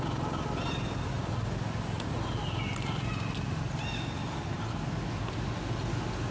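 Outdoor ambience: a steady low rumble with a few short, high chirps and some faint clicks.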